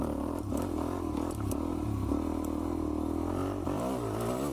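Suzuki DR-Z400E's single-cylinder four-stroke engine running steadily under way, its pitch wavering up and down near the end as the throttle changes. Occasional clicks and light clatter sound over it.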